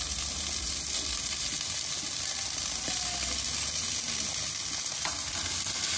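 Sauce-basted jerk chicken sizzling on a wire grill over hot charcoal, a steady hiss with small scattered crackles.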